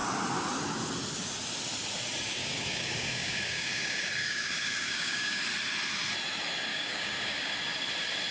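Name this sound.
jet engine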